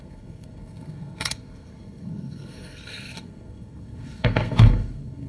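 The metal spiral rod and sleeve of aircraft wire locking pliers being handled. A single click, then a short metal scrape as the knobbed spiral rod slides out of its tubular sleeve, then a quick run of sharp metal clicks ending in a louder knock near the end.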